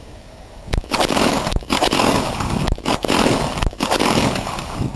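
A DPMS AR-15 rifle in .223/5.56 fired semi-automatically: about four sharp shots roughly a second apart, over a steady noisy hiss between them.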